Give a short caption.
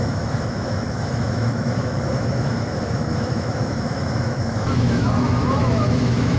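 A steady, unbroken low rumble with a hiss over it, unchanging in level and without any rhythm.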